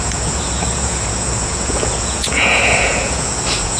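Insects chirping steadily in a high, even trill. A sharp click about two and a half seconds in is followed by a short breathy noise.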